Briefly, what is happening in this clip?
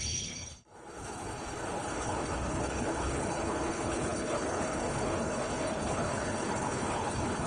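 Class 86 electric locomotive running slowly along the platform: sharp clicks of wheels over the rail and high-pitched wheel squeal.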